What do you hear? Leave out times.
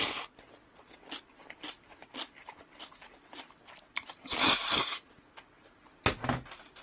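A person eating hot ramen.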